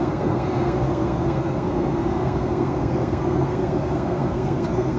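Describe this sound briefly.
Steady cabin noise inside a Boeing 737-800 in descent: a constant rush of airflow over the fuselage with the low hum of its CFM56-7B turbofan engines.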